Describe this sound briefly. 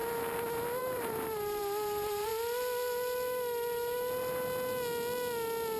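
Brushless motors and propellers of an ImmersionRC Vortex racing quadcopter in flight, heard from on board: a loud, steady whine with a hiss of rushing air, its pitch dipping and rising slightly as the throttle changes.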